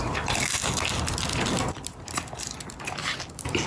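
Someone biting into and chewing a fresh-baked black sesame bagel spread with cream cheese, its crisp crust crunching, for about two seconds. A light knock near the end as the bagel is set back down on a wooden cutting board.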